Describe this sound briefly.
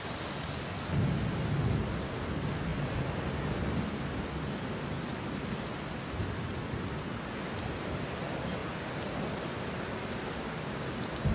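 Steady heavy rain with thunder.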